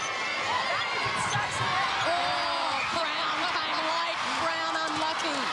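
Arena crowd during a netball match, a steady din with individual voices shouting above it, and thuds of the ball and players' feet on the court.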